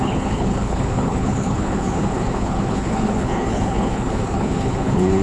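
Steady, even hum of a car idling, heard from inside the cabin.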